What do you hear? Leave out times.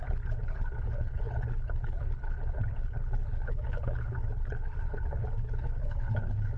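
Steady, muffled underwater rumble picked up by a GoPro Hero 3 Black inside its waterproof housing, with water moving past it, and a faint steady drone over it the whole time.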